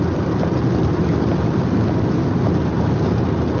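Steady low rumble of road and engine noise inside a car's cabin while driving.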